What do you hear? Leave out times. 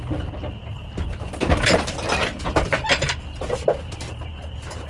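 Scattered knocks and thumps of a log being rolled by hand along wooden log-deck beams onto a portable sawmill's bed.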